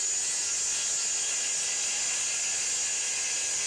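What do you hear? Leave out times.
DeWalt cordless circular saw spinning up and crosscutting a wooden timber beam.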